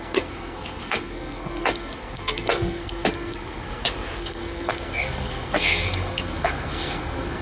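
Irregular light clicks of typing on a smartphone's on-screen keyboard, about a dozen taps at uneven intervals.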